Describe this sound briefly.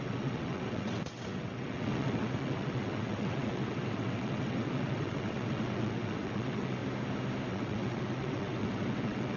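Spinning-mill machinery running: a steady loud hum and whir from the LH10 lap former and the machines around it.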